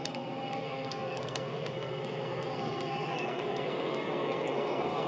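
Dapol Class 68 model's Coastal DCC sound decoder playing a Class 68 diesel engine (Caterpillar C175) running under power through a large EM2 speaker, with deep bass and scattered light clicks from the wheels on the track. It gets louder near the end as the locomotive passes close by.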